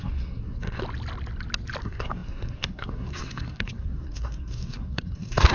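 Small peacock bass splashing at the surface as it is reeled in to the bank, with short splashes and drips throughout. A louder splash comes near the end as a hand plunges into the water for the fish.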